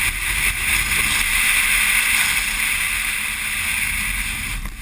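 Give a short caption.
Nissan Stagea wagon driven at speed. For the first two-thirds there is a steady rush of wind and road noise with the engine low underneath.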